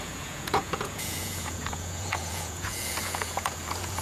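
Hand-held camera being handled and turned round: a few light clicks and knocks, over a low steady hum that begins about a second in.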